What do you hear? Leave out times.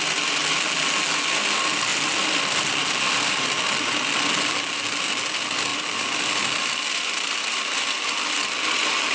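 Cordless drill driving a 6-inch chainsaw attachment, its chain sawing through a clamped wooden branch with a steady, high-pitched whirr.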